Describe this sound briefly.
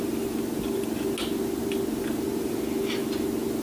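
Scattered light clicks and ticks, about seven or eight at irregular intervals, as rubber loom bands are stretched and snapped onto the pegs of a plastic bracelet loom, over a steady low background hum.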